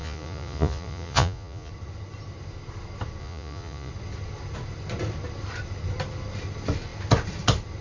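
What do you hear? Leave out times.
Chinese cleaver chopping roast poultry through skin and bone on a thick wooden chopping block. The sharp chops come irregularly.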